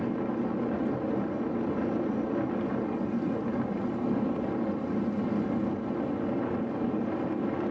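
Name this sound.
wind noise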